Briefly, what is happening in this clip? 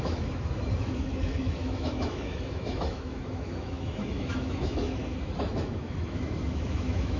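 Autorack freight cars rolling past close by: a steady low rumble with irregular clicks and clatter of the wheels over the rail joints.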